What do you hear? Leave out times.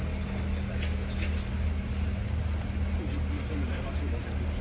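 Street traffic dominated by the steady low hum of a heavy vehicle's engine running close by.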